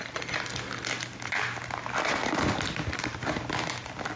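Basketball trading-card pack wrapper being opened and crinkled as the cards are pulled out: a run of crackling with one sharp snap about one and a half seconds in.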